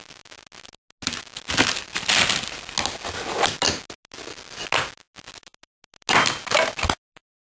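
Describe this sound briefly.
Fingerboard tricks on a wooden table: sharp clacks of the little board popping and landing, wheels rolling on the wood between them, in scattered runs with short pauses.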